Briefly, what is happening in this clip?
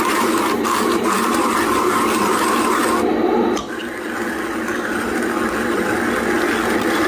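Hand-cranked burr coffee grinder grinding whole coffee beans, a steady crunching grind from the turning crank.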